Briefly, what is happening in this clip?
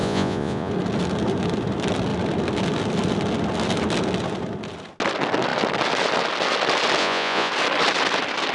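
Strong wind rushing steadily through trees, a dense hiss.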